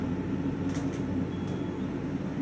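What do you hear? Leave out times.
Glass elevator car travelling down: a steady low hum and rumble of the ride.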